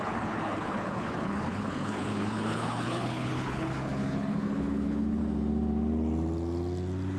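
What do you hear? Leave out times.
Cars driving past one after another, engines and exhausts running loud. Their engine notes rise as they accelerate, in about three swelling passes.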